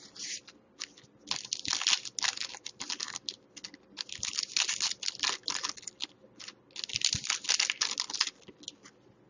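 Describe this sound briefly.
Panini Certified hockey card packs being torn open by hand, their wrappers crinkling, with the cards handled between the tears.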